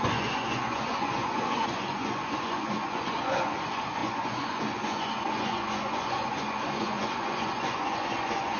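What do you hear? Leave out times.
An Original Heidelberg offset-letterset printing press running steadily. Its mechanism makes an even, continuous machine noise with a faint steady whine.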